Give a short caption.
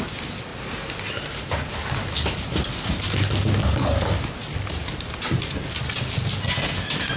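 Parson Russell Terrier puppies scrabbling over spread newspaper.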